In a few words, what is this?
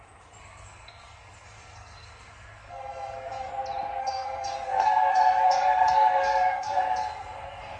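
steam whistle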